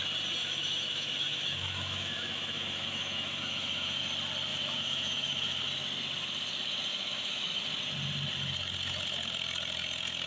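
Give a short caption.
Mahindra 275 DI tractor's three-cylinder diesel engine running steadily under load as it drags a puddler through flooded paddy mud.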